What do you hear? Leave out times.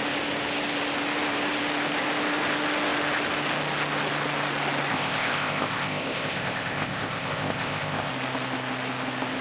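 Motorcycle engine running steadily at road speed under a heavy rush of wind noise.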